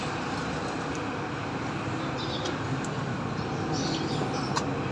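FIAT 110 tractor's six-cylinder diesel engine running steadily. A few faint high chirps come through in the middle, and there is a single sharp click about four and a half seconds in.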